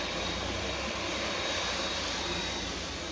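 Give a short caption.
Airbus A330-300 jet engines at takeoff power as the airliner rolls down the runway and lifts off.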